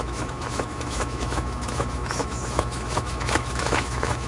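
Paper peso banknotes being counted by hand, a string of irregular crisp rustles and flicks as bills are thumbed off the stack one by one.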